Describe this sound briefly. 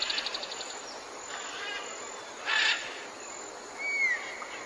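Forest ambience of many birds calling: short upturned whistles, buzzy rattling notes and sharp chirps over a steady background hiss.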